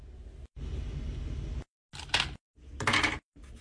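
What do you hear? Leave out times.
Paper being handled and rubbed, with a few brief crackles.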